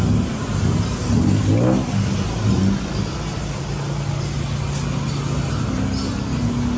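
A motor vehicle's engine revs up sharply about a second in, then runs at a steady low drone.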